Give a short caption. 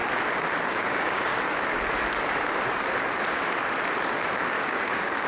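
Applause from a large group of people clapping, steady and sustained.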